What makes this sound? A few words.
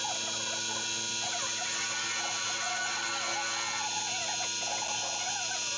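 lathe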